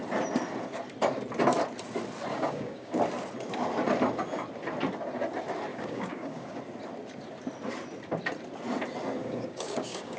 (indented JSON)
{
  "title": "Saint-Martin-de-Ré, France - The marina",
  "date": "2018-05-20 07:50:00",
  "description": "The very soft sound of the marina during a quiet low tide, on a peaceful and shiny sunday morning.",
  "latitude": "46.21",
  "longitude": "-1.37",
  "altitude": "2",
  "timezone": "Europe/Paris"
}